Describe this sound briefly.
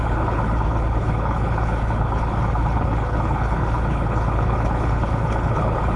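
A light single-engine propeller aircraft's engine runs steadily at low taxi power, heard from inside the cockpit as a constant low drone.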